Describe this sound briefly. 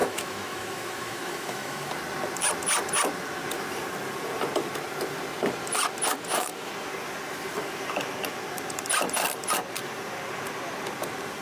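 Cordless impact driver tightening Phillips screws in short trigger bursts.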